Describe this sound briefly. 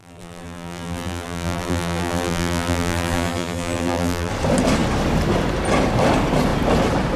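Tatra T3 tram approaching over worn track.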